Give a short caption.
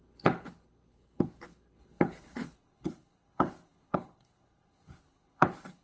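Kitchen knife chopping green onion on a wooden cutting board.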